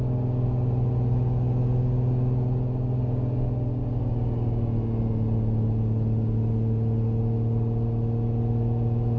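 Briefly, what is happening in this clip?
Triumph GT6 Mk2's straight-six engine heard onboard, pulling up a mountain road.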